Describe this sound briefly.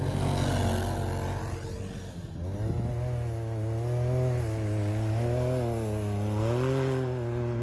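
Can-Am side-by-side engine revving as it ploughs through deep snow, the pitch rising and falling again and again.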